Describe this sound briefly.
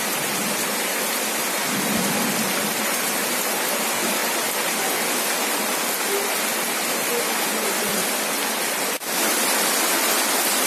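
Rain falling steadily, an even hiss with no distinct drops standing out.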